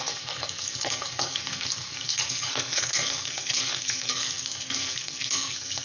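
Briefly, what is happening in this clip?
Paneer cubes frying in mustard oil in a wok: the hot oil sizzles with constant sharp crackling pops, while a metal spatula stirs the pieces and scrapes against the pan.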